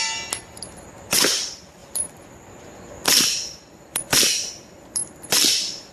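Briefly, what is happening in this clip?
Suppressed Glock 17 firing subsonic 147-grain 9mm rounds.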